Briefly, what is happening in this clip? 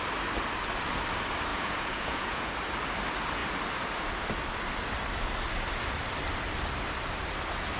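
Small sea waves lapping and washing on a sandy shore, a steady, even rush of noise.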